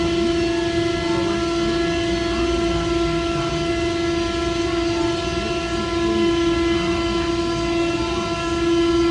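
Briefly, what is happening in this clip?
Taiwan Railway local train's horn sounding one long, steady blast, heard from inside a passenger car as the train rolls into a station, over the low rumble of the train.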